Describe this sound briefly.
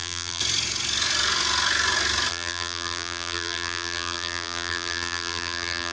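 Electric scroll saw running, its reciprocating blade cutting into a 20 mm block of fir.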